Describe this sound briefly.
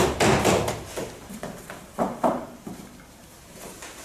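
Hands working dough on a floured stainless-steel worktable.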